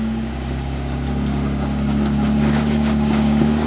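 A Jeep's engine running steadily while it crawls a loose, sandy obstacle, its note holding pitch and slowly getting louder, with a few light clicks over it.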